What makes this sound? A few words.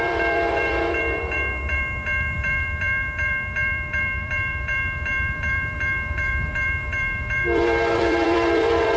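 train horn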